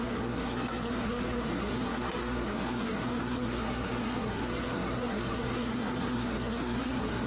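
Steady hum of a running appliance with light room noise, and two faint clicks about a second and two seconds in.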